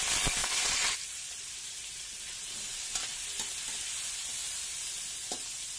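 Cubes of raw pork fat sizzling in a hot wok as they start to render, loud at first and easing to a steady, quieter sizzle about a second in. A spatula stirring them scrapes and taps the pan a few times.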